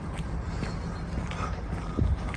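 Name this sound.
footsteps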